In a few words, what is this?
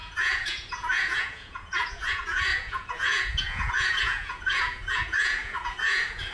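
poultry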